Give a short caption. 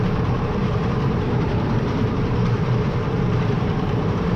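Case IH Farmall 95C tractor's diesel engine running steadily under load while driving a New Holland round baler through the PTO, heard from inside the cab, with a constant whine from the driveline.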